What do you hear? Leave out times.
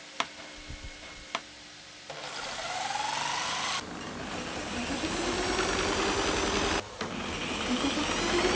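A few light clicks and taps.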